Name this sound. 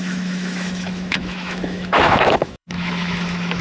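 trolling motor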